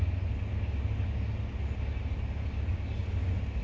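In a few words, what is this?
background noise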